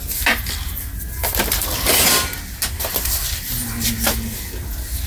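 Thrift-store room sound: a steady low hum with scattered light knocks and rustles, the loudest right at the start and another a little over one and a half seconds in.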